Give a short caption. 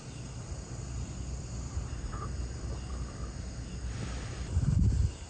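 Steady, faint, high-pitched chorus of insects in summer foliage.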